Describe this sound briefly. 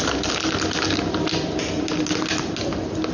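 Stainless-steel mesh sieve of gram flour shaken over a glass bowl: rapid, irregular light tapping and rattling as the flour is sifted through.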